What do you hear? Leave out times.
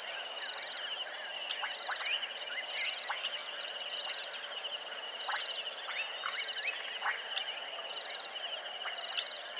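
Night chorus of insects and frogs: a steady, high, pulsing trill from insects, with many short chirps that slide down in pitch scattered throughout.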